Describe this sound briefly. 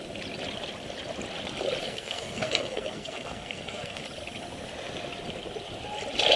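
Small waves lapping and splashing against shoreline rocks: a faint, irregular wash of little splashes.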